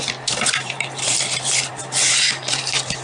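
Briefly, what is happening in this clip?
Trading cards and foil pack wrapper rustling and sliding against each other as they are handled, in several short, soft scrapes.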